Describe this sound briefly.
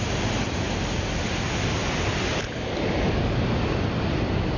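Steady rushing wind noise with a low rumble, as wind blows across the microphone.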